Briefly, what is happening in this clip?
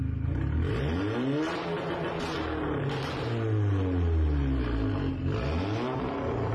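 Audi S3 8V's turbocharged 2.0-litre four-cylinder, APR Stage 2 tuned, revved again and again through an ARMYTRIX aftermarket exhaust.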